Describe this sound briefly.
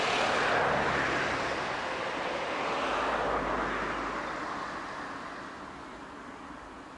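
SNCF diesel locomotive hauling a freight train of car-carrier wagons, running at low speed as it approaches, with a steady hum underneath.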